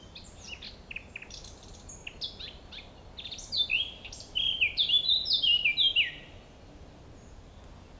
Lithuania, art the lake Luknas
Lietuva, European Union, 22 May, 14:10